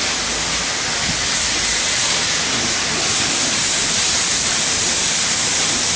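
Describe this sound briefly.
Ceccato Hydrus Tech gantry car wash spraying water over a van.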